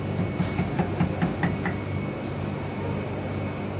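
A metal scoop clinks against a stainless steel pan of waffle batter, about six quick light taps in the first half, over a steady machine hum with a thin high whine.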